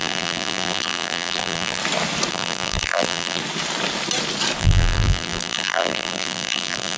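Pieces of frog sizzling in a metal frying pan over a wood fire while a metal spatula stirs them, scraping and clinking against the pan about five times over a steady low sizzle.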